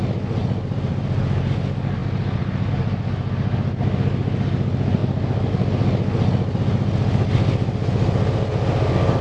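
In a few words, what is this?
diesel locomotive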